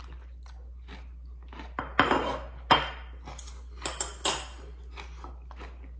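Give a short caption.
Close eating sounds: chewing ramyeon, rice and crunchy kimchi, with sharp clinks of chopsticks against a stainless steel pot now and then.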